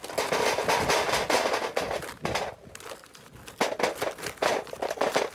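Charcoal briquettes poured from a bag clattering into a small round metal charcoal grill bowl: a dense rattle for about three seconds, then a few separate knocks as the last briquettes drop.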